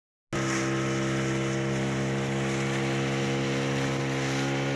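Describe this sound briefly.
Speedboat's outboard motor running steadily at cruising speed, with water rushing along the hull.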